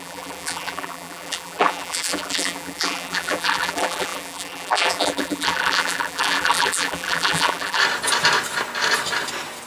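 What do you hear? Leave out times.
Small metal lathe running steadily.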